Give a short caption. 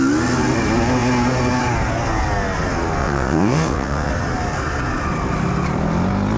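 Dirt bike engine heard close up from the rider's onboard camera, its pitch rising and falling over and over as the throttle is opened and closed around the motocross track.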